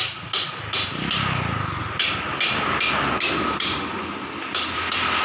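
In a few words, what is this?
hammer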